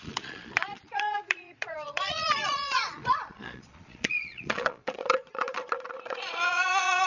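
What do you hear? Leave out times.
Young children shouting and squealing at play.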